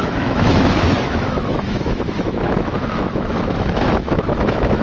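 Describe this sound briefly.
Strong south-easterly jugo gale, about 8 Beaufort, buffeting the microphone: a loud, steady rush of wind heavy in low rumble, with choppy wind-whipped sea beneath it.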